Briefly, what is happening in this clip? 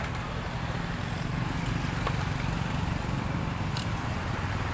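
A motor engine running with a steady low hum that slowly sinks in pitch, with a few light clicks over it.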